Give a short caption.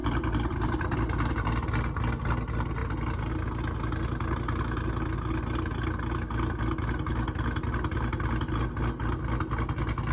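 Ford Shelby GT500's supercharged V8 idling with a deep, choppy rumble through Corsa Xtreme exhaust tips, the engine fitted with aftermarket cams.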